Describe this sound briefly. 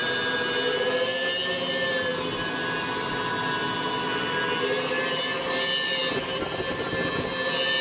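KitchenAid stand mixer's motor whining steadily as it whips a thick protein fluff in a steel bowl. Its pitch sags briefly a couple of times.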